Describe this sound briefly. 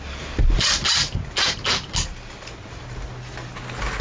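Ryobi cordless impact driver driving screws into cedar ceiling boards in five short bursts of rapid hammering clatter over a motor whine. A couple of sharp knocks on wood come between bursts.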